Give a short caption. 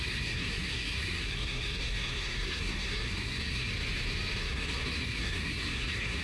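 Wind rushing and buffeting over a GoPro's microphone during a high-speed zip wire descent, together with the steady whine of the zip trolley's pulleys running along the steel cable.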